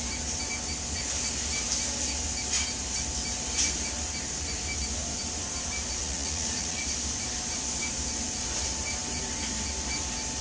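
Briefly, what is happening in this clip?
Steady hum and airflow hiss of a running refrigeration condensing unit, its compressor and condenser fan, with a faint, evenly repeating tick.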